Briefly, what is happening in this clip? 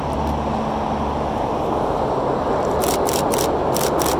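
DSLR shutter firing.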